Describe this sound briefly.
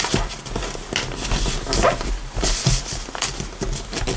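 A sheet of paper being folded and creased by hand into a paper airplane: irregular rustling and crinkling of paper with short crackles, on and off.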